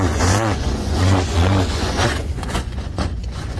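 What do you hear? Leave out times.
Vital UL dual-line stunt kite buzzing through the air as it is flown.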